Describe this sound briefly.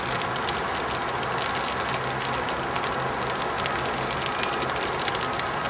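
Steady hiss and fine pattering of wet snow falling onto leaves and the ground.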